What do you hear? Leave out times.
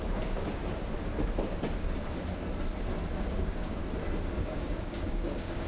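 1923 J.G. Brill streetcar under way on its track, heard from aboard: a steady rumble of wheels and running gear, with occasional clicks from the rail.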